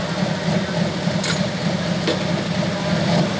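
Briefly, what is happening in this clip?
Diesel pulling tractor's engine running loud and rough.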